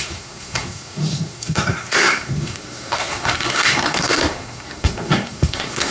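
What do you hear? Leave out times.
Irregular clicks, knocks and rustling of things being handled in a small enclosed space.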